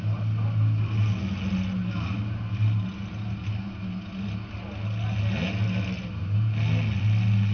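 Demolition derby car's engine running at a steady speed, heard from inside its stripped cabin, a low even hum that eases off briefly a few times.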